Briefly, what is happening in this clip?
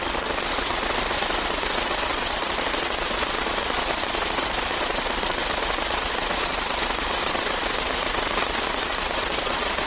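Steady hiss of static with a constant high-pitched whine, from the audio channel of a 1.2 GHz analog FPV video link.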